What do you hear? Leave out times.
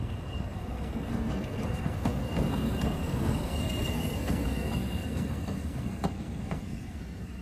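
A diesel locomotive-hauled heritage train running past, with a heavy engine rumble and rapid clicks of wheels over rail joints. A steady high whine runs throughout.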